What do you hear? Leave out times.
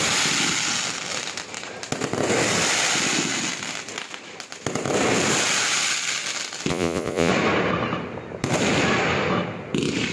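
A fireworks barrage going off nonstop: dense crackling and popping from aerial shells and glittering crackle stars.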